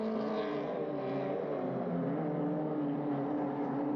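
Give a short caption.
Racing three-point hydroplanes' engines running hard as the boats pass, several engines at once at different pitches.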